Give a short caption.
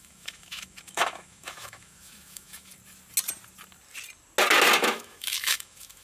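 Dried stingray being cut with a knife on a wooden chopping block and its stiff pieces handled: scattered small cuts, taps and crackles.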